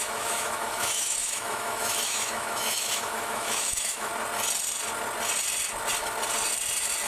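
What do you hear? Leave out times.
Hand-held turning tool cutting a spinning wooden vase on a wood lathe: a steady rasping scrape of wood being shaved away, with shavings spraying off the work.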